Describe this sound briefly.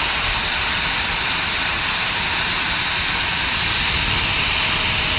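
DeWalt angle grinder with a wire cup brush running steadily, a harsh hiss with a faint motor whine as it scrubs corrosion off copper battery-cable terminal connectors.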